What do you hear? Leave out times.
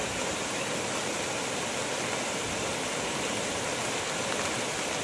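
Steady rush of flowing floodwater.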